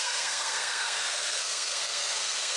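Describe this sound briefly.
Several battery-driven walking robot toys running together: a steady whirring hiss from their small geared leg motors.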